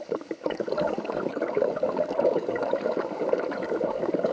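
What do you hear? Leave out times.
Scuba diver's breathing heard underwater.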